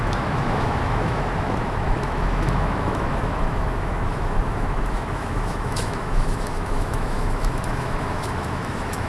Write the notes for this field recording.
Sitting on the preserve hill, nearby a sports practice, windy, dead cat used. The microphone is the ZoomH1.